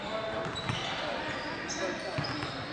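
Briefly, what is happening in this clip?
Indoor basketball game on a hardwood court: a ball bouncing and players' voices and calls, echoing in a large gym hall.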